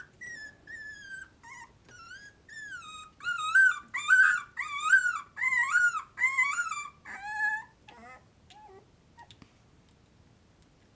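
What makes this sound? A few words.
puppy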